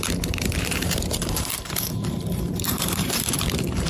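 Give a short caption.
Pebbles crunching and scraping on a gravel shore.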